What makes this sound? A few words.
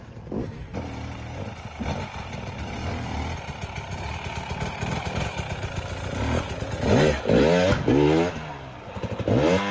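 dirt bike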